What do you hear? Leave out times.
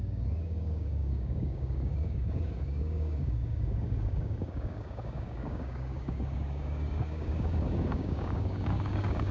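Motorcycle engine pulling out of a roundabout and accelerating through the gears, its note climbing and stepping up several times, with wind rushing over the microphone throughout.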